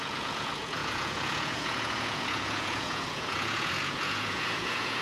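Diesel engine of a New Holland (Fiat) 480 Special tractor running, freshly serviced. It gets louder about half a second in, then runs steadily.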